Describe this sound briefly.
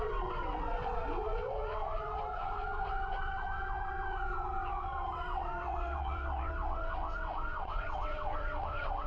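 Several fire truck sirens sounding together, heard from inside a fire engine's cab.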